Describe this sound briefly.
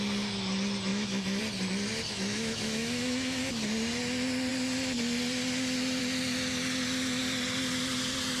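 Pickup truck engine working under heavy load as it pulls a weight-transfer sled.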